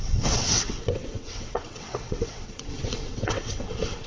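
Small clicks and knocks with a brief rustle close to the microphone, over a low steady hum; no shot is heard.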